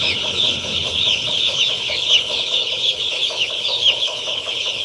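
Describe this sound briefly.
Hundreds of day-old chicks peeping together: a dense, continuous high-pitched chorus of short falling peeps.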